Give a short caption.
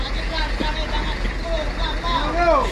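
Heavy diesel truck engine working hard under load while a loaded dump truck is hauled out of deep mud on a tow rope.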